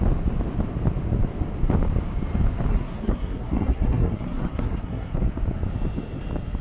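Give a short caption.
Wind buffeting the microphone of a camera on a moving scooter: a loud, low, unsteady rush.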